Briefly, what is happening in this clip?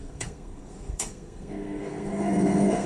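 Front-loading washing machine being started.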